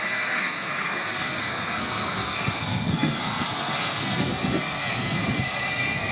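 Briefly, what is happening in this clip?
Jet airliner engines running with a steady rush.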